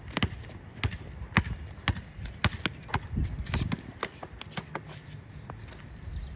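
A basketball being dribbled, bouncing about twice a second, with fainter ticks and footfalls between the bounces.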